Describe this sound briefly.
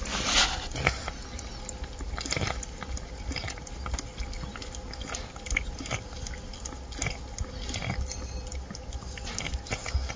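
Cats chewing wet food from bowls: a steady run of small, quick, wet clicks.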